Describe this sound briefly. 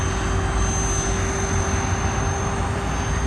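Electric Blade 230S RC helicopter flying at a distance.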